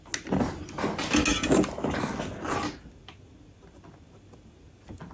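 Rustling and light clicks of hands handling fine wires, a capacitor bundle and a soldering iron, a burst of small handling noises over a couple of seconds that then goes quiet.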